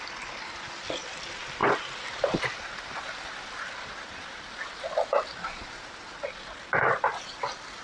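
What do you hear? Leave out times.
Tofu and tomato sizzling quietly in a nonstick wok, with a wooden spatula knocking and scraping against the pan now and then as it is stir-fried.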